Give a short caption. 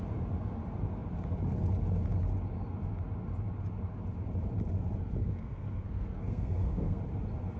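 Steady low rumble of a car driving on the road.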